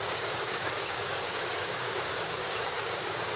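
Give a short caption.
Steady rushing of a flowing stream, an even wash of water noise that barely changes throughout.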